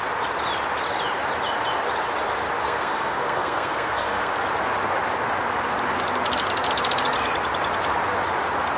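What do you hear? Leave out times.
Small songbirds calling over a steady background rumble: scattered short high chirps.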